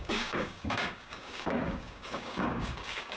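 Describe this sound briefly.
Hammer blows on a wooden framing board, about six irregular knocks, driving the board back out of place.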